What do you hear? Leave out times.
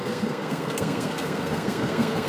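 Keio 9000 series electric commuter train approaching slowly, its running noise growing steadily louder, with a motor whine that slowly falls in pitch.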